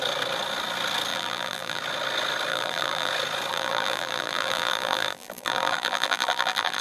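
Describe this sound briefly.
Hand file rasping along the steel bit of a Collins double-bit axe head held in a C-clamp, while the edge is being sharpened. It comes in several long scraping stretches with pauses between them, and the later stretches sound brighter and harsher.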